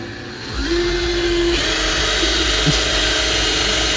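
Power drill spinning up about a second in and running steadily, its bit boring into the sheet-metal trunk lid of a 5.0 Mustang; the sound grows noisier and higher-pitched when the bit bites into the metal.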